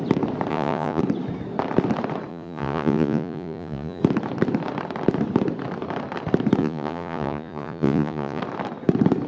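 Fireworks going off in a steady barrage: sharp bangs several times a second, with crackling bursts swelling about every second.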